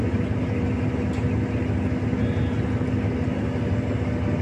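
A heavy engine running steadily: a constant low drone with a steady hum that neither rises nor falls.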